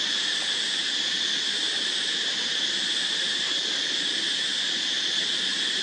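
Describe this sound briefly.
Steady chorus of forest insects: a constant high-pitched drone, with a higher layer that swells and fades in a slow, even rhythm.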